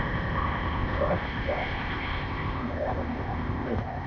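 Steady rumbling wind on the microphone of a camera riding on a moving bicycle, with faint voices of people nearby.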